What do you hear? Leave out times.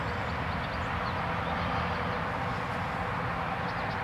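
Steady low outdoor rumble with a few short, high calls over it.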